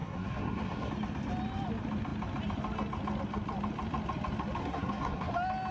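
Small farm tractor's single-cylinder diesel engine running steadily with a fast, even beat. Voices talk faintly over it.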